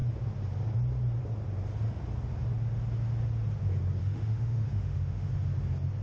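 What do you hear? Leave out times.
Steady low drone of a 4x4's engine and drivetrain running at low speed as it drives into a tunnel.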